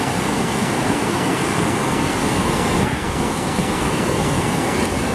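Steady rushing of a fast-flowing river running high with snowmelt.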